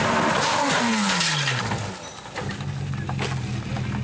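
Rally car crashing: a loud skidding, scraping din with the engine note dropping sharply. After that the engine runs steadily at low revs.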